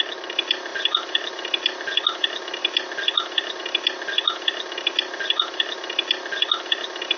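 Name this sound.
clicks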